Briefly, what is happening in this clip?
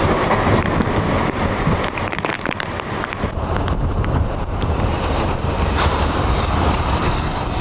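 Hurricane wind and rain noise, gusting on the microphone.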